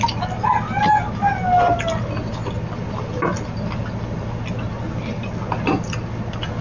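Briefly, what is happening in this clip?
Wet, sticky eating sounds from biting and chewing soft, gelatinous stewed ox feet by hand: scattered lip smacks and slurpy clicks.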